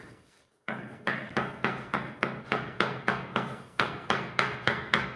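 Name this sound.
hammer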